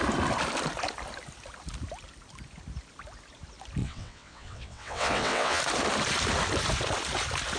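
A retriever wading and splashing through a shallow river. The splashing is loudest for a couple of seconds past the middle, as the dog runs out toward the bank, then fades.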